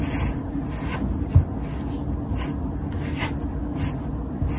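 Hands kneading soft bread dough in a stainless steel bowl: faint, repeated squishing and rubbing strokes, with a dull knock against the bowl about one and a half seconds in.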